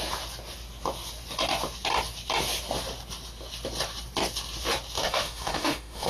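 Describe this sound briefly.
Softshell jacket being handled.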